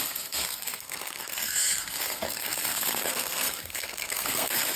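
Plastic packaging crinkling and rustling irregularly as hands handle and open a clear plastic garment bag.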